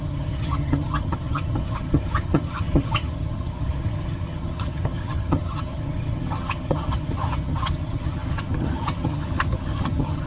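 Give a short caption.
Fingertips dabbing and rubbing ink over a plastic silkscreen transfer on a shirt: soft, irregular ticks and crinkles.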